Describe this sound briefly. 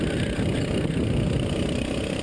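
Sodi SR4 rental go-kart engine heard from on board, running hard at high revs. The note eases and picks up again several times as the kart lifts off for corners and accelerates out.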